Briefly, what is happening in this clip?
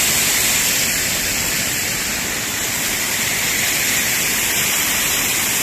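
Arching fountain jets splashing down onto wet paving.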